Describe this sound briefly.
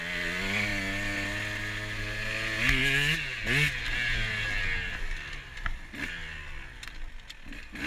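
KTM 125 two-stroke single-cylinder dirt bike engine revving hard and falling back over and over, its pitch climbing as it accelerates and dropping at each shift or throttle-off.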